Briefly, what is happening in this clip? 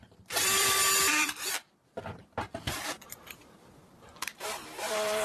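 Handheld power drill boring a hole into a wall in short stop-start bursts.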